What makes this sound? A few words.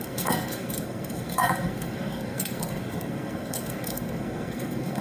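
fly-tying tools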